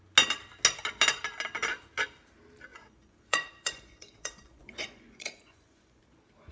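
Metal knife and fork clinking and scraping on a ceramic plate while cutting into a fried egg: a quick run of ringing clinks in the first couple of seconds, then scattered single clinks.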